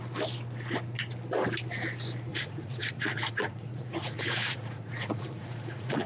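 Fabric and packaging being handled: a football jersey rustling and crinkling as it is spread out in its box, with scattered light clicks and scrapes. A steady low hum runs underneath.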